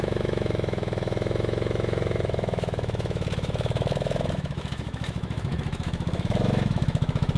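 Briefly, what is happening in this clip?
Small motorcycle engine starting.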